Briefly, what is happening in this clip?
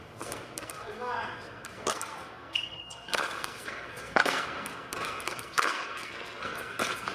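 Pickleball rallies: repeated sharp pops of paddles striking a plastic pickleball, and the ball bouncing on the hard court, echoing in a large indoor hall. Indistinct voices carry on in the background.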